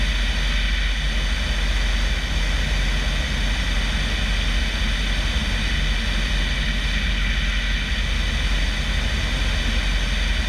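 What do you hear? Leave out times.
A 1975 Bellanca Decathlon's 150 hp Lycoming engine and constant-speed propeller running steadily in flight, heard from outside the cabin with heavy wind rush on the microphone.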